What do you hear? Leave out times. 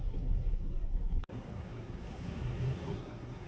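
Ram pickup truck driving on desert sand. First comes a steady engine drone from inside the cab.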